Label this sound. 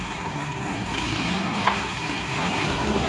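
backhoe loader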